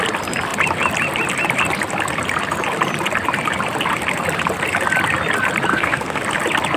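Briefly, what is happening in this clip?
A babbling river: water trickling and splashing in a steady, dense rush.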